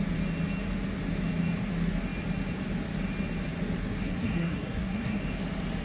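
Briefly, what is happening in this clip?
Diesel engine of a small bus running steadily at low revs as it creeps through deep mud ruts.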